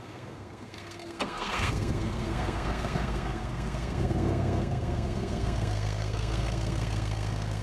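Four-wheel-drive tour truck's engine starting about one and a half seconds in, then running steadily and fading out near the end.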